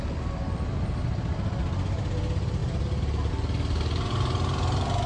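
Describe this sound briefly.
A motor vehicle engine idling with a steady low rumble, with faint voices in the background.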